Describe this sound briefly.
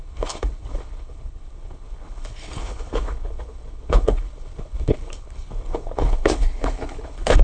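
Plastic shrink wrap being torn off sealed trading-card boxes and crumpled by hand: irregular crinkling and crackling with a few sharper snaps, plus light knocks of the cardboard boxes being handled.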